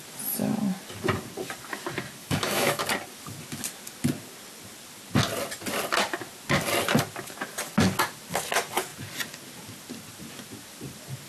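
Sheets of cardstock being handled and laid on top of each other: soft sliding and rustling of paper with scattered light taps and clicks, a cluster of sharper clicks in the middle, then only faint room tone near the end.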